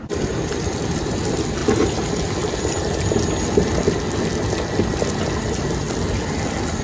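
Broth boiling hard in a large metal pot: a steady bubbling with small pops. It starts abruptly just after the beginning and cuts off abruptly about a second before the end.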